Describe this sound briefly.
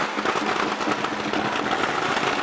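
A string of firecrackers going off, a dense, continuous rapid crackle of small bangs.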